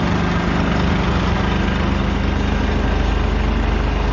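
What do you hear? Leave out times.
Scania R410 tractor unit's 13-litre inline-six diesel idling steadily.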